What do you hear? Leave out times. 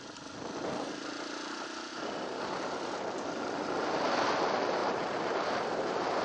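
Off-road motorbike riding along a trail.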